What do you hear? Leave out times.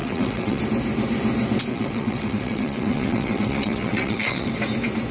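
Diesel locomotive engine running close by, a loud steady drone with a strong low hum, with a few faint clicks over it.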